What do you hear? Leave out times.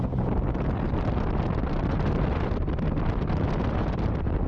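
Wind rushing over the microphone while riding a Yamaha MT-09 Tracer motorcycle.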